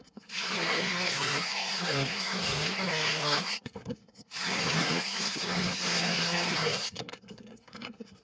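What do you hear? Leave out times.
Cordless oscillating multi-tool cutting into a PVC pipe fitting.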